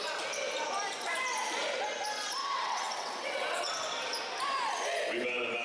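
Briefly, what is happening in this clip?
Basketball game sound in a gymnasium: a ball being dribbled on the hardwood floor, over a steady mix of players' and spectators' voices calling out.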